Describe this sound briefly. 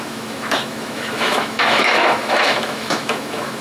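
Small screwdriver turning a screw down into a motherboard's M.2 heatsink: scattered faint clicks and scrapes of the bit in a shallow screw head.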